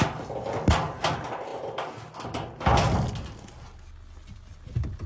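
Knocks and clatter from parts being handled: several sharp knocks, the loudest about half a second in, a longer scraping clatter about two and a half seconds in, and two lighter knocks about four and a half seconds in.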